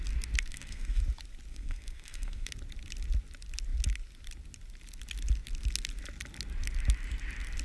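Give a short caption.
Skis hissing through deep powder snow in waves of turns, over a heavy, gusting wind rumble on the action camera's microphone, with scattered small clicks and knocks.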